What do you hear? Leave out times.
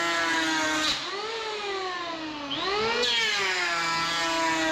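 Powerhouse PHM-1900BX 700-watt electric hand planer planing palochina pine.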